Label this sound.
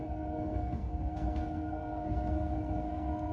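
train horn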